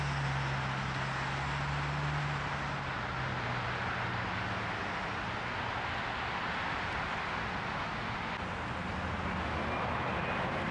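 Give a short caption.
Steady road-traffic noise from passing cars and engines.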